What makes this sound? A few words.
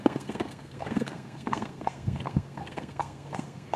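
horse hooves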